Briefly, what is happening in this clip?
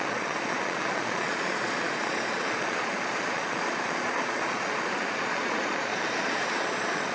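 Hand-held gas torch burning with a steady hiss as it heats an aluminium skeg weld while aluminium rod is fed in; its gas bottle is starting to run low.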